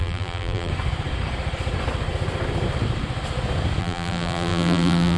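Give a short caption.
Motorcycle riding down a rough dirt and gravel road: a steady low rumble of engine and road.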